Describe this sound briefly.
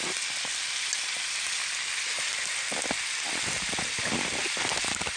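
Food sizzling in a frying pan over a wood campfire, a steady hiss broken by soft knocks as the pan is handled and shaken.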